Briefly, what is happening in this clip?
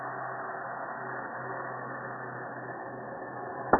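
Zipline trolley pulley running along the cable: a wavering whine that slowly rises in pitch as it gains speed.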